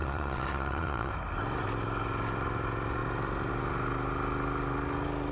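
Royal Enfield motorcycle engine running while riding. About a second in, the engine note briefly dips, then climbs slowly.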